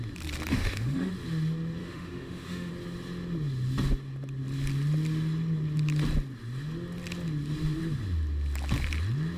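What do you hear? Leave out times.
Jet ski engine running at speed, its pitch dipping and climbing back several times as the throttle eases off and opens again over the waves.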